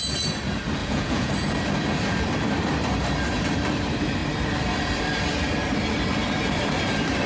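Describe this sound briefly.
Freight cars rolling past close by: steady rumble and clatter of steel wheels over the rails.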